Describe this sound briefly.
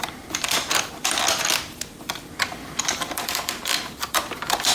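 Yellow foam Rival balls being pushed one by one into the top loading port of a Nerf Rival Takedown blaster.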